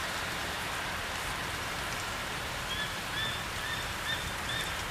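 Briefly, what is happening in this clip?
Bald eagles calling in bursts of high, clustered notes over steady rain.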